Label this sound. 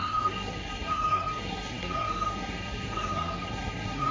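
aircraft tug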